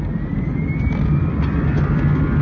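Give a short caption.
Airbus A320-200 jet engines heard from inside the cabin over the wing, spooling up to takeoff thrust.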